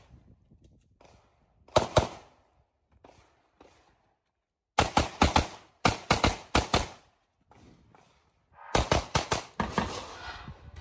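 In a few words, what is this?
handgun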